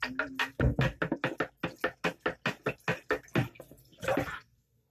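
Wooden spoon stirring a thin liquid mix of rubbing alcohol and aloe vera in a plastic measuring pitcher: quick clacks of wood on plastic and splashing liquid, about five strokes a second, stopping shortly before the end.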